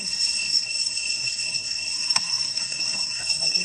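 Steady high-pitched insect chorus from the surrounding forest, a shrill drone holding several even pitches, with a single sharp click a little past halfway.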